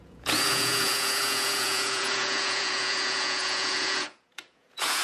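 Cordless drill boring pocket holes through a pocket-hole jig, its motor running at one steady speed for about four seconds, stopping, then starting up again near the end.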